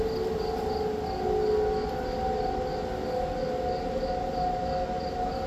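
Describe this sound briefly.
Distant outdoor storm warning siren sounding a steady tone that shifts slightly in pitch.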